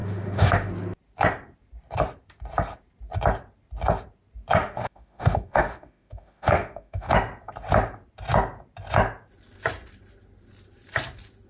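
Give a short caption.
Chef's knife cutting on a wooden cutting board. First come a few separate cuts through an onion with a steady low hum behind them.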